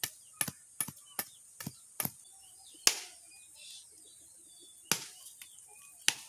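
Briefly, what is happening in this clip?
Coconut meat being grated on a metal grater.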